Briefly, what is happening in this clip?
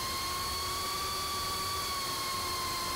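FPV quadcopter's electric motors and propellers whining steadily under a loud rush of noise, heard through the quad's onboard camera.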